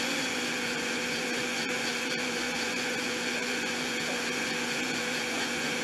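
Countertop blender running at one steady speed, blending an orange purée, with an even motor hum. Near the end it is switched off, and the hum falls in pitch as the motor spins down.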